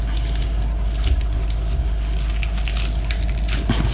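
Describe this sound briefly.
Soft rustling and small handling clicks as tissue paper, plastic wrap and foam inserts are moved about in a figure's packaging tray, over a faint steady hum.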